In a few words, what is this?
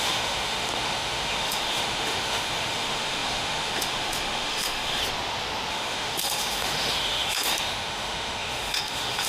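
tent pole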